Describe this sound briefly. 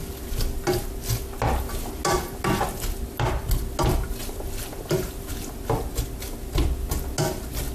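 A plastic spatula stirring ground turkey and diced onion in a skillet, scraping and knocking against the pan in quick, irregular clicks.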